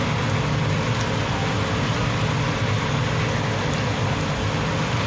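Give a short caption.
Gram-flour bhajiya fritters deep-frying in hot oil in a steel pot: a steady sizzle with faint scattered crackles.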